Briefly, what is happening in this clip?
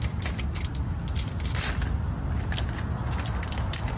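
In-shell peanuts clicking and rattling against a metal tray as a gray squirrel rummages through them.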